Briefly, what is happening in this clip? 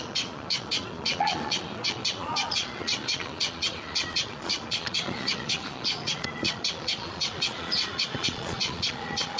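Great egret chicks begging at the nest.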